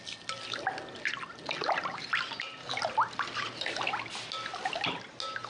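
Wooden spoon stirring salt into a bowl of water to dissolve it for a kimchi brine: water swishing and trickling, with irregular light clicks and scrapes of the spoon against the bowl.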